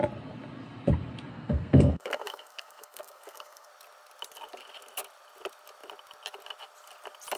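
Knocks and rattles of a water source heat pump's sheet-metal access panel being worked loose by hand: a few loud knocks in the first two seconds, then scattered light clicks and taps.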